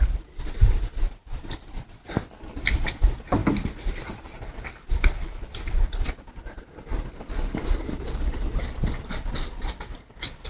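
Wild boar rooting with its snout in wet mud and fallen leaves: irregular scuffling, pattering and small clicks.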